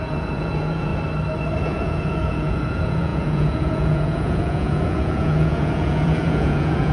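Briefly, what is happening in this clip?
Electric metro train pulling out of a station: a steady rumble of wheels on rails, with a motor whine that climbs slowly in pitch as the train gathers speed.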